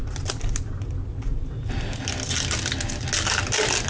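Trading card pack wrapper crinkling and tearing as it is opened by hand, with scattered crackles and a louder cluster about three and a half seconds in.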